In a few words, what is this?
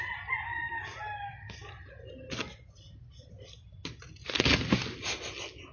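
plastic tarp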